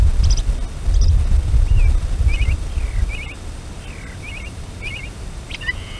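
Small wild birds calling with short high chirps: first a few quick doubled notes, then a string of brief rising and falling chirps, some in quick threes. A loud low rumble runs under the first half and stops about halfway through.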